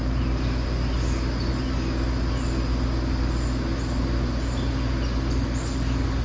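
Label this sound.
ambience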